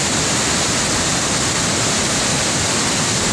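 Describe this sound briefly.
Steady, loud rushing of floodwater on the Indus at Chashma Barrage as it churns through and past the barrage.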